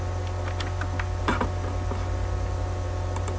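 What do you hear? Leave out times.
A few scattered computer keyboard keystrokes, typing numbers, over a steady low electrical hum.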